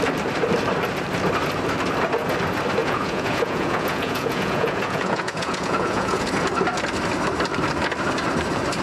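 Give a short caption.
Soil screening plant at work.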